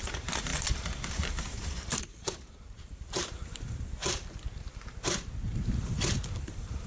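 Airsoft guns firing single shots: about seven sharp cracks roughly a second apart, the loudest a little over one and a half seconds in, over a steady low rumble.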